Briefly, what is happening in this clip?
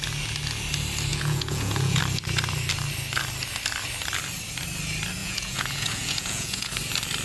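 Aerosol can of black spray paint hissing steadily as it is sprayed, with a low rumble underneath.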